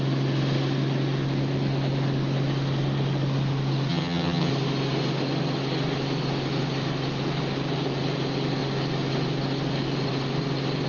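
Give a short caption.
Helicopter engine and rotor noise heard from inside the cabin in steady cruise: a loud, unchanging low hum with a faint high whine above it.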